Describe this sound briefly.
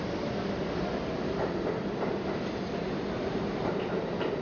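An R32 subway train pulling out of the station and running past, a steady loud rumble of motors and wheels on the rails.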